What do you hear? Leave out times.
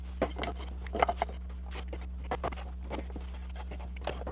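Scattered light clicks and knocks of wooden paddle-blade strips and aluminium bar clamps being handled and set for gluing.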